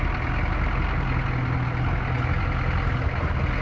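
Chevrolet truck's 6.2-litre V8 diesel engine running steadily.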